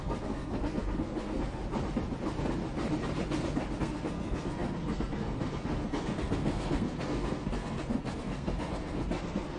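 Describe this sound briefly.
Train running along the track, heard from on board: a steady rumble and clatter of the carriage wheels on the rails.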